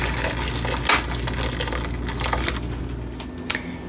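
Freshly boiled water poured from an electric kettle into a saucepan of sweet potato chunks: a faint splashing hiss, with one sharp click about a second in.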